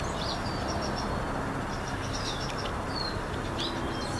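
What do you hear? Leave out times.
Small birds chirping now and then, short high notes, some slurring downward, over a steady outdoor background hiss.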